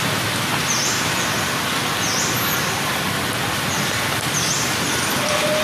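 Tree-canopy ambience: a steady background hiss with a short high call repeating about once a second. A single held mid-pitched note starts near the end.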